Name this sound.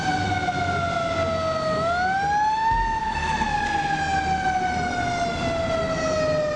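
fire truck siren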